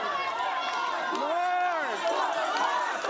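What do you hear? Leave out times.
A group of young women laughing and squealing over one another in excited chatter, voices sliding up and down in pitch.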